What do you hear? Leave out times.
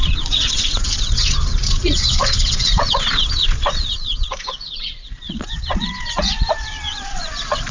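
Chickens clucking amid many quick, high chirps.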